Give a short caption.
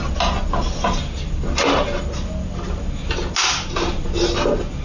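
Hands pressing insulated wires into a plastic MCB distribution box: light rubbing and handling noise with a few sharp plastic clicks and taps.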